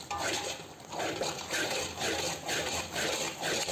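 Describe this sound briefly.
A long ladle stirring and slapping thick, sticky wheat halwa in a large metal kadai.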